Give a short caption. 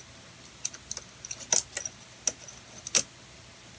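Small metal parts of a home-built air engine being handled and fitted by hand: a scattered series of faint, sharp little clicks and taps.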